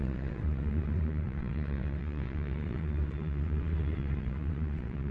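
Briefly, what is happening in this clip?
Steady low outdoor rumble with a faint hum that drifts slightly in pitch and a few scattered faint clicks.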